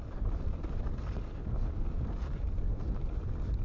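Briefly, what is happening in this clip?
Wind buffeting the microphone over the rumble and rattle of a mountain bike rolling along a snowy, rutted track, with a few faint sharp ticks.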